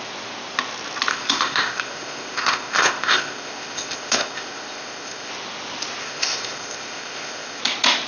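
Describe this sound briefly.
A small screwdriver working screws out of an Acer Aspire One D250 netbook's plastic case: irregular light clicks and ticks, some single and some in quick clusters.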